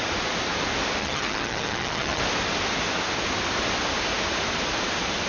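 Steady, even outdoor background hiss with faint rustling in the woods, and a faint high-pitched buzz that comes and goes.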